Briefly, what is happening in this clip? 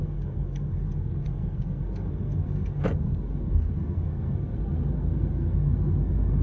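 Car running on the road, heard from inside the cabin.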